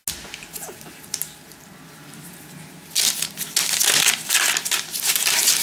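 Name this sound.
paper rustling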